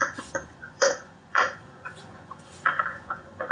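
A run of light, irregular clicks and taps, the two loudest about a second and one and a half seconds in.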